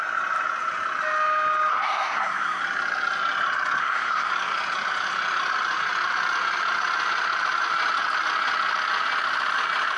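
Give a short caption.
N gauge model steam locomotive running on the layout track with a steady whirring, rushing running noise.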